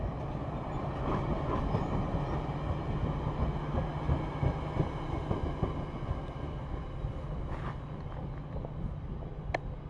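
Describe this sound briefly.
Metra bilevel commuter coaches rolling past close by.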